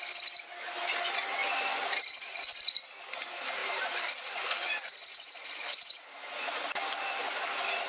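Steel file rasping across a hardwood block in a vise, in bursts of fast chattering strokes with a high squeal. The filing stops about six seconds in, leaving a quieter steady sound.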